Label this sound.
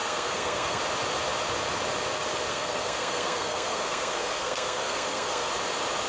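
background hiss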